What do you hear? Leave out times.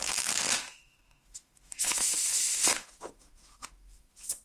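A tarot deck being shuffled by hand.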